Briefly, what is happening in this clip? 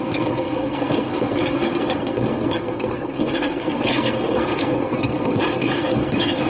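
Water heating in glass beakers on electric hot plates just short of the boil: a faint steady hiss and hum with scattered small ticks and crackles.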